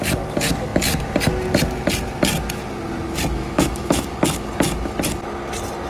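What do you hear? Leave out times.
Knife chopping on a wooden cutting board.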